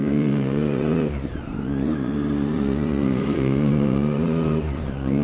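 Triumph Daytona 675's three-cylinder engine accelerating, its note rising steadily. It dips briefly about one and a half seconds in, rises again, and dips once more near the end.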